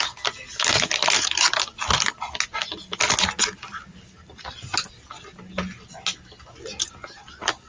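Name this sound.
wrapper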